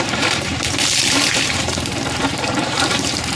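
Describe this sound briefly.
Newly installed Vetus M3.29 three-cylinder marine diesel running steadily as it is put into service, heard from outside the hull. Its cooling water gushes and splashes from an outlet in the hull side onto the ground.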